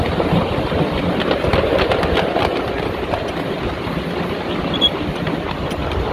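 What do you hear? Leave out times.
Miniature railway train running along the track: a steady rumble of carriage wheels on the rails, with scattered clicks and wind on the microphone.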